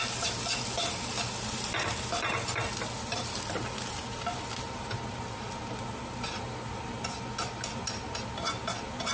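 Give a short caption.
Green beans and garlic sizzling in hot oil in a nonstick frying pan as they are stir-fried, the sizzle fading away over the first two thirds.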